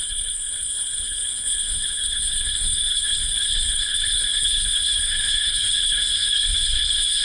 Cicada sounds
Binaural recordings
Sony PCM D100+ Soundman OKM II
Yuchi Township, 華龍巷43號